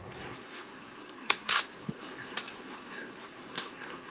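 Light clinks and taps on a stainless steel tray as hands salt and handle a whole sea bass in it, four short sharp knocks spread over the few seconds, over a faint steady hum.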